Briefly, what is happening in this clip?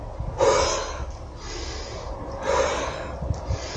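A man breathing hard after sledgehammer exercise.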